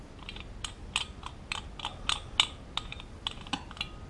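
Small brass parts of a displacement oiler clicking and clinking as they are handled and fitted together by hand: a run of light, irregular clicks, some with a brief metallic ring.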